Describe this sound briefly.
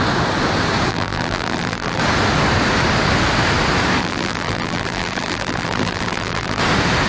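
A stepped waterfall pouring into a rock pool.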